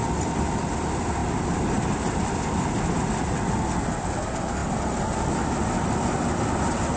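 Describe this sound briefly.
John Deere 5530 tractor-mounted Dasmesh 912 rice combine harvester running steadily under load, cutting and threshing: engine and threshing machinery together in one continuous din, with a faint high whine above it.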